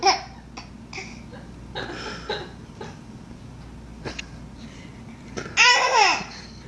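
Baby laughing in short squealing bursts, loudest at the start and again about five and a half seconds in, with a quieter run of laughs in between.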